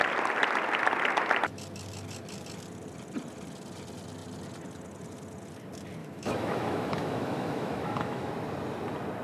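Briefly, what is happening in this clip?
Crowd applauding.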